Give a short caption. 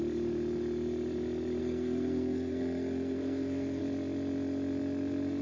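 Viper 150cc dirt bike's single-cylinder engine running under way.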